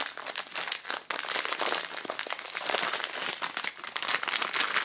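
Foil blind-bag pouch crinkling steadily as it is handled and torn open by hand.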